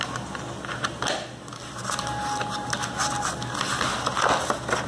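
Handling of an open plastic DVD case and its paper insert: light rustling and scraping with scattered clicks, a sharper click about a second in and the loudest one about four and a half seconds in.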